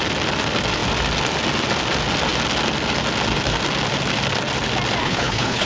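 Torrential rain beating on a car's roof and windscreen, heard from inside the cabin, a steady dense hiss with the car's engine running underneath.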